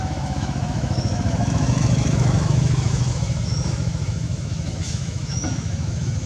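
Engine of a motor vehicle running nearby, a steady low rumble that grows louder about one and a half to two and a half seconds in and then eases off, as of a vehicle passing. A few short high chirps sound over it.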